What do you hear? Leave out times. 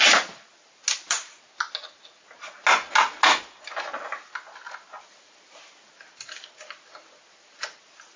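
Hand assembly of 3D-printed plastic parts and a switch box on a lathe with a screwdriver and a hex key: irregular clicks, knocks and short scrapes as parts are fitted and screws are driven.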